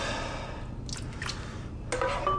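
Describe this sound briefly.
Kitchen clatter of pots and dishes being handled: scrapes and knocks, with two short metallic clinks that ring briefly.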